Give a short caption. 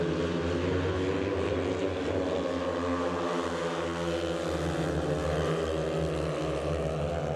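Speedway bikes' single-cylinder 500 cc methanol engines running at race speed, their pitch rising and falling again and again as the riders open and close the throttle around the laps.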